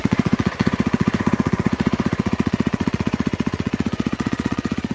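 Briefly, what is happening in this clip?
A 2019 Husqvarna FC 450's single-cylinder four-stroke engine running, with a fast, even beat that slowly grows quieter.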